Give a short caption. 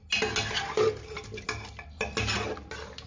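A metal ladle stirring bottle gourd chunks into wet, soft-cooked chana dal in an aluminium pressure cooker. It clinks and scrapes against the pot several times.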